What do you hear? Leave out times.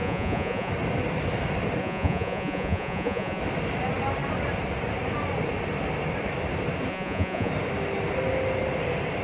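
Electric commuter train running steadily from inside the driver's cab, an even rumble of wheels and running gear on the track as it comes alongside a station platform.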